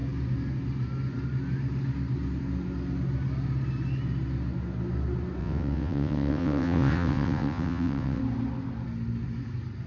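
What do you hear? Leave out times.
A car engine running steadily with a deep, low note.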